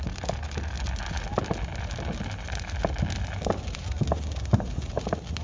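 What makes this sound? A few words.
fireworks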